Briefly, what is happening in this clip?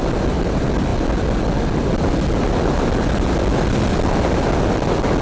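Steady wind rush and road noise from a motorcycle riding at speed, heard through a helmet-mounted camera's microphone.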